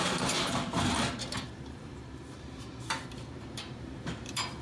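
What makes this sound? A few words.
blower housing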